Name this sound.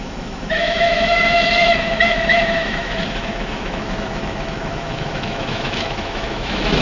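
steam train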